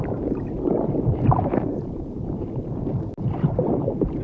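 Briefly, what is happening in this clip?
Underwater ambience.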